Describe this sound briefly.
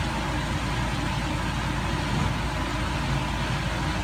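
Infiniti G35's V6 engine idling steadily, a low even rumble.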